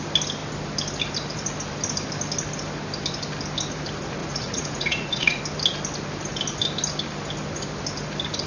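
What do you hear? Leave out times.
Aquarium water trickling, with many small irregular drips and splashes over a steady low hum.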